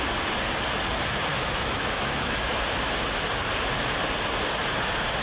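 Floodwater rushing steadily along a street after heavy rain, with the street overflowing because the drains and sewers cannot take the storm water.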